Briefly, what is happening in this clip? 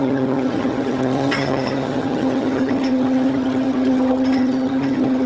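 Steady, even drone of a sardine purse seiner's machinery at work while the seine net is hauled.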